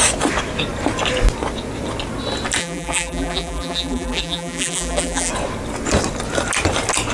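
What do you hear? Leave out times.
Close-miked eating: chewing and wet mouth clicks and smacks while rice and curry are eaten by hand, with fingers squishing and mixing the rice on a plate. Irregular small clicks throughout, a few sharper than the rest.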